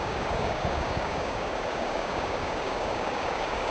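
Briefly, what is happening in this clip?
River water rushing over rocks in a riffle: a steady, even rush.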